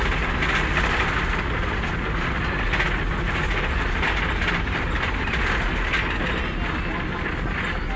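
Steady low rumble of engine and road noise heard inside the cabin of a moving road vehicle.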